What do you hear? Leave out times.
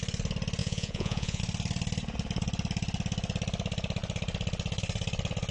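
An engine running steadily with a rapid, even beat that does not change.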